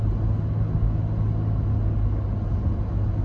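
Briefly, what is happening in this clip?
Car driving at road speed: a steady low rumble of engine and tyre noise heard from inside the cabin, with a low engine hum that shifts slightly in pitch now and then.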